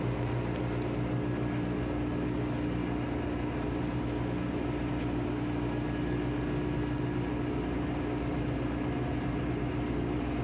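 Ship's engine-room machinery running: a loud, steady drone with a held mid-pitched tone and a deeper hum beneath it that does not change.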